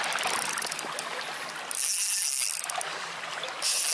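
Shimano Stella spinning reel working against a hooked grouper: a run of fine rapid clicks in the first second, then two short, loud, high-pitched buzzing bursts, about two seconds in and again near the end. Behind them, small waves wash over the shore rocks.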